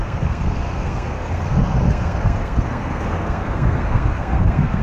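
Steady rush of traffic on a busy multi-lane city highway, with some wind rumbling on the microphone.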